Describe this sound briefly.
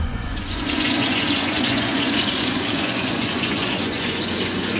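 TGB Blade 600 ATV's single-cylinder engine running under way, its pitch rising and falling as it speeds up and slows, with wind on the microphone.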